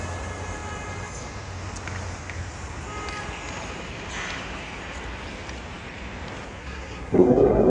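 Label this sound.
city ambience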